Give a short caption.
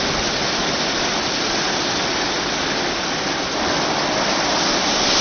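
WashTec SoftCare 2 Pro rollover car wash running: spinning brushes scrubbing and water jets spraying, a steady loud rushing.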